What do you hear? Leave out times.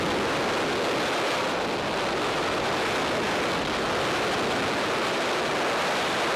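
Freefall wind rushing over a camera microphone: a loud, steady blast of wind noise.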